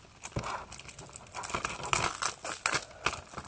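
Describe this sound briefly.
Plastic wrapping on a DVD case being picked at, torn and crinkled off.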